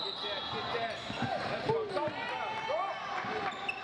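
Basketball dribbled and bouncing on a hardwood gym floor during a game, with short squeaks and player and sideline voices throughout, echoing in the large hall.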